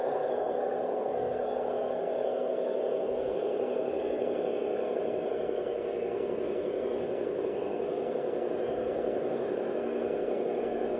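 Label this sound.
RC truck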